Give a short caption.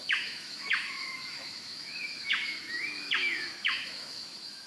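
Forest birds calling.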